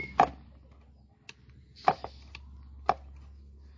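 Sharp wooden clacks, five or six of them at roughly one a second, as the hinged jaw of a children's barongan (rampak barong) mask is snapped shut.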